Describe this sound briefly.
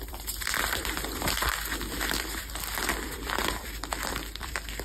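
Pasted gym chalk blocks being squeezed and crushed by hand. The blocks, still hard under their soft paste coating, crunch and crack as they break apart, with many sharp snaps at irregular intervals and powdery crumbling in between.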